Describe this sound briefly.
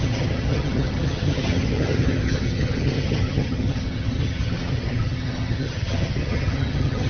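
Loaded coal hopper cars of a freight train rolling past in a steady heavy rumble, the wheels clicking over the rail joints.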